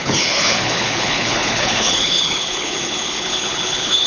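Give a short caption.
Mazak ST-20 CNC mill-turn lathe powered up and running, with a steady machine hum and a faint high whine.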